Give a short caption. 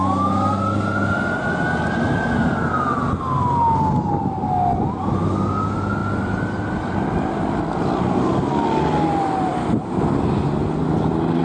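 A 2007 Pierce Quantum fire engine's diesel engine running as the truck passes on the road.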